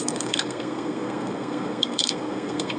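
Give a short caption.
Scattered small clicks and taps of screws and brass standoffs being fitted into a keyboard's switch plate by hand, over a steady low hum.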